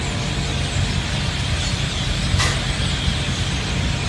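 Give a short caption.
Steady road and engine noise of a moving car, heard from inside.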